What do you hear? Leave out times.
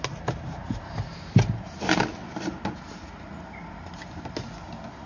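A plastic pry tool clicking, tapping and scraping against a dash speaker and its mounting as the speaker is levered out of the dashboard.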